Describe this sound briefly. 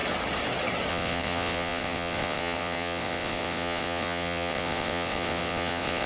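Shallow mountain stream rushing over rocks: a steady rush of water.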